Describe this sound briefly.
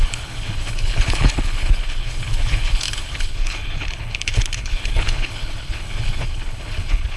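YT Capra 27.5 mountain bike descending a dirt and gravel trail at speed: heavy wind rumble on the microphone, tyres crunching and frequent knocks and rattles of the bike over bumps.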